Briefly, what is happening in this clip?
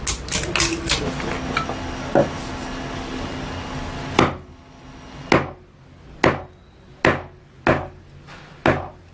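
Carving gouge driven into cedar wood with a mallet.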